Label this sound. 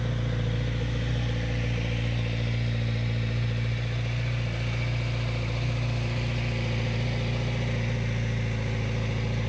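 motorcycle engine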